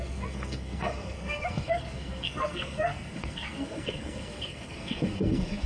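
Short animal calls repeating a few times a second, with a few scattered knocks; the loudest knock comes about five and a half seconds in.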